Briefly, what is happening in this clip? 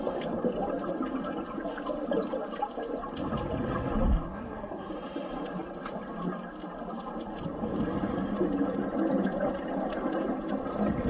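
Scuba diver breathing through a demand regulator underwater.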